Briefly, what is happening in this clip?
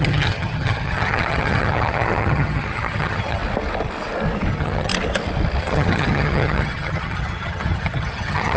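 Mountain bike ridden fast down a dirt trail: a steady rumble of tyres on dirt with frequent sharp clicks and knocks as the bike rattles over bumps, heard through a handlebar-mounted camera.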